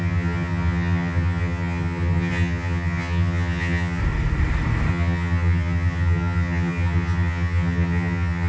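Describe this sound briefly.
Sangi Railway electric commuter train running, heard from inside the driver's cab: a steady low rumble of wheels and running gear with a faint steady high whine, and a few clacks over rail joints.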